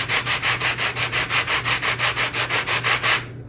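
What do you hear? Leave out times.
Balsa wood being hand-sanded with coarse sandpaper, about 80 grit, on a long sanding bar.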